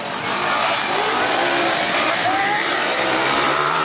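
250cc motocross bike engine revving hard under acceleration, its pitch rising and falling as the rider works the throttle and gears.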